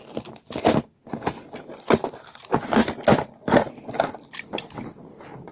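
Clear plastic blister tray and cardboard packaging crackling and crinkling as a toy train is pried out of it, in irregular sharp snaps, the loudest about half a second in and again around three seconds in.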